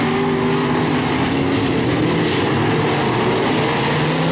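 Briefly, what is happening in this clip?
Several dirt modified race cars' V8 engines running hard around the track, their pitches rising and falling as they accelerate, lift and pass.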